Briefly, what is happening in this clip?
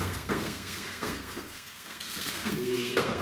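Scuffling of two people grappling on a training mat: feet shuffling and stepping, clothing rustling, and dull thuds of body contact.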